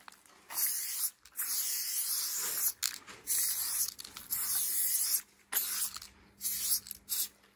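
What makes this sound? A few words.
spray can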